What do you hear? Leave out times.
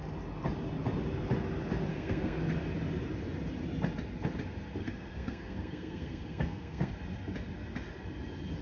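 A train passing close by on the track.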